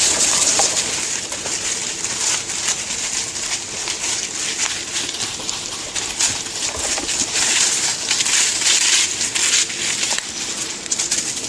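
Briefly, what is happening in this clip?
Dry fallen leaves crunching and rustling underfoot in a steady, dense crackle, as the horse and those around it walk through the leaf litter.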